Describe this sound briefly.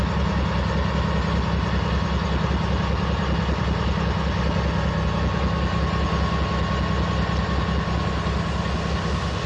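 Norfolk Southern diesel-electric locomotive idling steadily: a low, even engine rumble with a faint steady whine above it.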